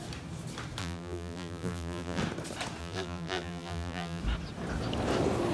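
Black golden retriever mix puppy panting in quick, short breaths, about two or three a second.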